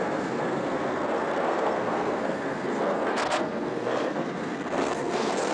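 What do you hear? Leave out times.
Titan Tornado ultralight aircraft heard from on board during its landing approach: engine and rushing air in a dense, steady noise that grows louder.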